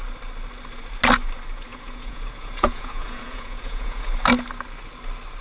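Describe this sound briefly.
Off-road motorcycle riding over a rough trail, heard from a camera on the bike: a steady, muffled engine note under rumble and wind noise.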